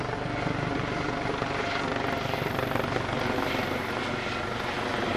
Washington Park, South Doctor Martin Luther King Junior Drive, Chicago, IL, USA - walking washington pk (bugs and helicopters)
10 August 2013, 14:20